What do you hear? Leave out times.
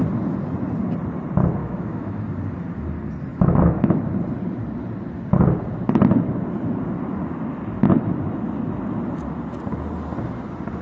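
Aerial firework shells bursting in a fireworks display.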